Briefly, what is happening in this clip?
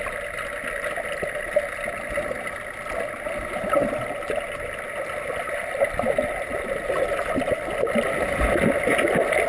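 Underwater sound picked up by a submerged camera: a steady muffled water noise with a faint hum, scattered sharp clicks and knocks, and gurgling.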